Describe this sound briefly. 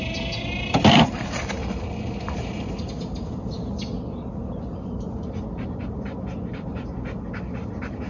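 Golden retriever panting hard.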